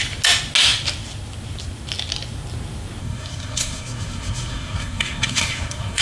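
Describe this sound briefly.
Tape being pulled off and torn from a tape dispenser while cardstock pieces are pressed together at a seam.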